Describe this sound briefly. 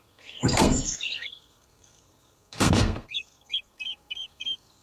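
Miniature clay bricks set down by hand one at a time, clicking against each other.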